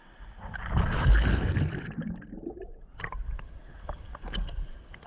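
Creek water splashing and sloshing right against a waterproof action camera at the water's surface, muffled for a moment about two seconds in as the camera dips under, then a run of sharp splashes and drips on the housing.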